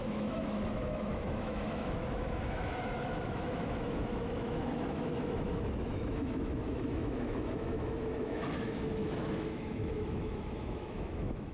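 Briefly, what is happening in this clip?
Long freight train hauled by an EH500 electric locomotive passing through a station without stopping.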